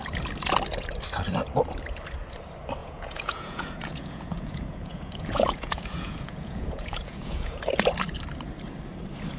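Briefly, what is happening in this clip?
Wet mudflat mud being dug out by hand: irregular squelches, slaps and sloshing of mud and seawater as a burrow is opened to reach a mud octopus.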